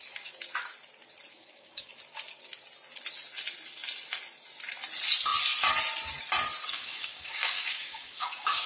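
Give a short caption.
Dried red chillies and cumin seeds sizzling in hot oil in a stainless steel kadai, with a steady hiss throughout.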